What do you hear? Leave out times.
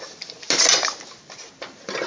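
Metal ladle scraping and knocking against the inside of a stainless steel stockpot as thick rice congee is stirred, in irregular strokes.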